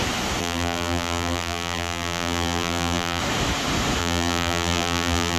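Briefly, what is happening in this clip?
Gulf waves breaking on a sandy beach: a steady rushing surf noise over an uneven low rumble.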